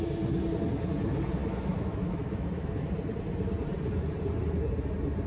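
A steady, low rumbling drone with no distinct strikes or splashes.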